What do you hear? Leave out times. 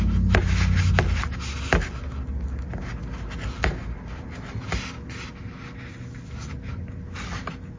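Small tools scraping and clicking against a tablet's casing and parts during a repair.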